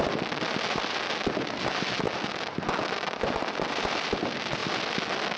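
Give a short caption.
Class II consumer fireworks going off in a continuous volley: dense, rapid pops and bangs follow one another without a break as aerial shells and stars burst.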